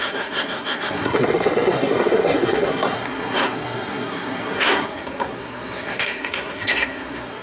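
Round file rasping back and forth inside the hole of a knife-handle piece clamped in a bench vise: quick strokes, then a longer run of scraping. Then a few sharp clicks and knocks, the loudest about four and a half seconds in, as the pieces are handled.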